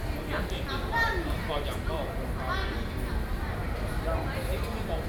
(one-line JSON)
{"title": "Taipei, Taiwan - The people in the debate", "date": "2012-10-31 19:45:00", "latitude": "25.04", "longitude": "121.50", "altitude": "7", "timezone": "Asia/Taipei"}